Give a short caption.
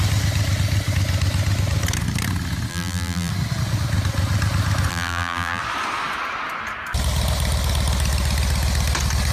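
Harley-Davidson Breakout motorcycles' V-twin engines running loud through their exhausts, a deep rumble that rises and falls with the throttle.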